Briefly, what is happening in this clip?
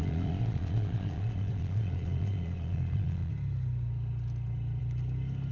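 Engine of an off-road utility vehicle running as it drives the dirt trail.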